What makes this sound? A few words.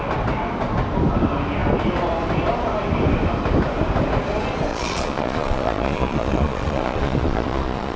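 train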